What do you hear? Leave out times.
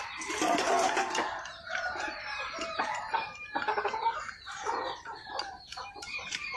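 Chickens clucking and calling.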